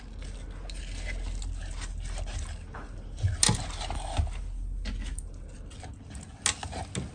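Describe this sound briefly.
Kitchen handling sounds.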